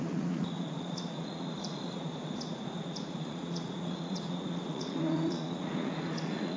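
Backyard evening ambience with a steady high insect trill that starts about half a second in. Short, high, falling chirps repeat over it roughly every half second.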